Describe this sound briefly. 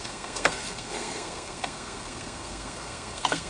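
Hands working modeling clay on a sculpture over a wooden board: a handful of faint, scattered clicks and light taps over a low room hiss.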